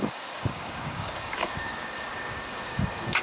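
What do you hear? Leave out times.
Rustling and rubbing of cables and a wiring harness being handled and fed through an open car dashboard.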